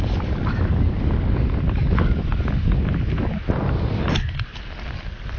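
Wind buffeting the camera microphone, a heavy low rumble that drops away about four and a half seconds in, with a sharp click just before it does.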